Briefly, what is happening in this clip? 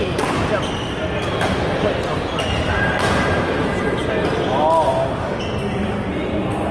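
Badminton play in a large, echoing sports hall: sharp racket strikes on shuttlecocks at irregular intervals, with a babble of players' voices from the surrounding courts.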